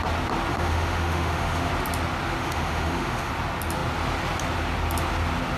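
Three quick, sharp clicks about a quarter second apart, then faint scattered ticks over a steady low hum.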